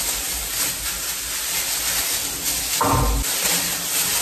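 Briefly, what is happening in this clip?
Gloved hands working creamy hair dye through hair: a continuous crackly rubbing and squishing.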